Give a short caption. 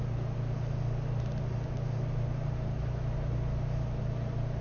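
Muddy flash-flood water rushing past in a steady, unbroken low rumble.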